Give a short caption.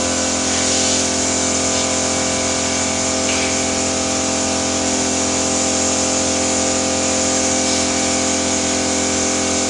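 Paint-shop compressed-air equipment running: a steady mechanical hum with a constant hiss of air, unchanging throughout.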